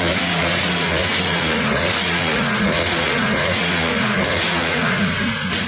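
Suzuki X3 motorcycle engine revved in repeated throttle blips, about one a second, its pitch jumping up sharply and sliding back down each time, through an aftermarket expansion-chamber exhaust.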